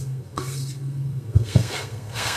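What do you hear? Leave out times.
Soft scraping and rubbing as a spatula spreads whipped cream over a sponge cake layer.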